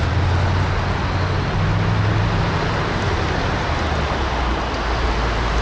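Mercedes-AMG GT 63 S 4-Door Coupé's 4.0-litre twin-turbo V8 running at low revs as the car rolls slowly past. A steady low engine note that swells slightly about one and a half seconds in.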